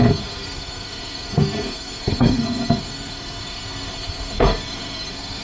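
Steel folding pocket knife being handled: about half a dozen sharp clicks and knocks at uneven intervals, the loudest at the start and another near the end.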